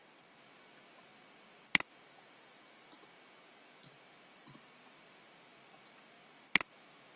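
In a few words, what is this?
computer mouse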